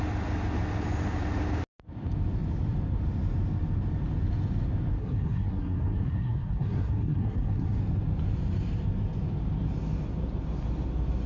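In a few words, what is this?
diesel train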